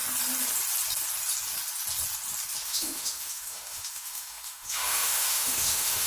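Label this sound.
deep frying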